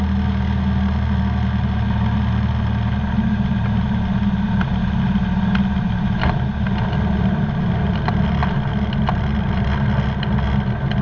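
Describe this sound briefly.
Comco Ikarus C42B ultralight's propeller engine running steadily, heard from inside the cabin with air rushing past, its note shifting a couple of times with throttle changes on the approach.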